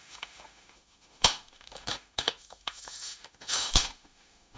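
Hot Wheels cardboard blister card being torn open by hand: card ripping and the plastic blister crackling and crinkling, with sharp snaps about one and a half seconds in and again about four seconds in.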